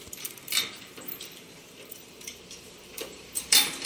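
A ring of keys jangling and clicking against a brass padlock as it is handled, with a few short metallic clicks, the loudest near the end.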